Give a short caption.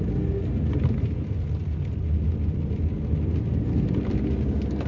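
Steady low rumble inside a moving car on rain-wet roads, from the engine and the tyres on wet tarmac, with rain falling on the car.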